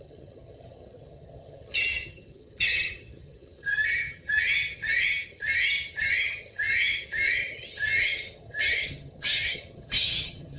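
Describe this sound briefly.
Golden pheasant calling.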